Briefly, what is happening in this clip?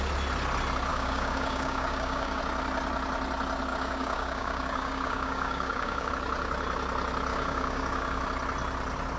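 Diesel engine of a crane truck idling steadily.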